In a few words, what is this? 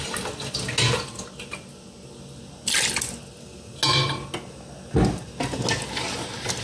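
stirring pot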